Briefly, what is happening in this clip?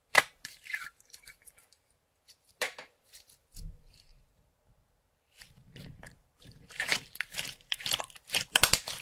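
Hands working clear slime with makeup and glitter mixed in: scattered sticky clicks, crunches and crinkles.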